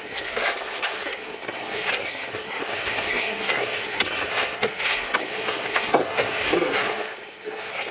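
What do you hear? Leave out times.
Rattling and clattering of a room shaking in a magnitude 7.0 earthquake, with many sharp knocks over a steady rattle.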